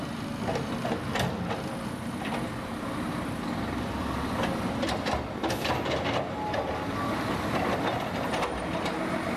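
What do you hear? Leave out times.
Cat 323D tracked excavator working, with scattered clanks and knocks.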